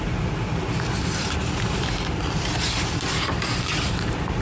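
A page of a hardcover picture book being turned by hand: soft paper rustling and sliding in the second half, with a few light clicks.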